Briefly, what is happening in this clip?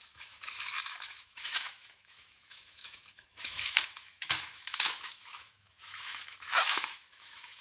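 Plastic bubble wrap crinkling and rustling in irregular bursts as hands pull a parcel open, with a few sharp clicks.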